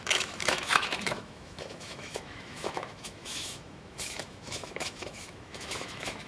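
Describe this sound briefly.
A sheet of A4 paper being folded by hand into a paper plane: rustling and crinkling with sharp crackles as the folds are creased.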